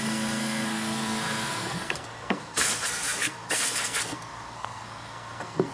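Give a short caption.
Milling machine spindle running an end mill through a final cut on a flat of a round metal part, a steady hum with a loud hiss from the cut.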